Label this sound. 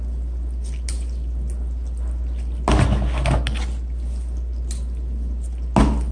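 frying food, forks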